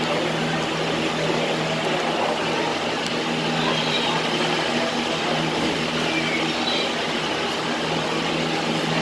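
Steady low machine hum over a constant rushing noise.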